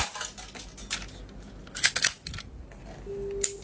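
Metal toy ball-bullet pistol being fired and handled: a series of sharp clicks, with a quick cluster about two seconds in. A short steady tone sounds near the end.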